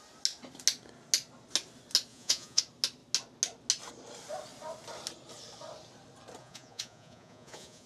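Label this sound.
tapping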